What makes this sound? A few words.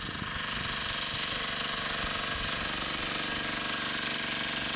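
generator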